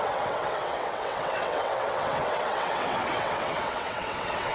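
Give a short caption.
Freight train wagons, car-transporter and tank wagons, rolling past at speed: a steady noise of steel wheels on rail with light clicks from the wheels.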